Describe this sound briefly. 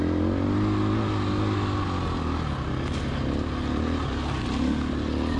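Dirt bike engine running under load, its pitch rising and falling over and over with the throttle.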